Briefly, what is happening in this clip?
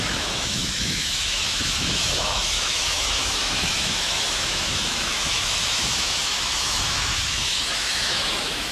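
High-pressure spray wand at a self-service car wash bay spraying water against a car, a steady hissing spray.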